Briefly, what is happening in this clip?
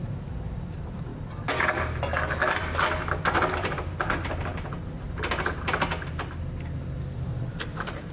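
Steel carriage bolt and spacer block rattling and clinking against the inside of a boxed vehicle frame rail as they are fed through it on a fish wire. The clinking comes in busy runs.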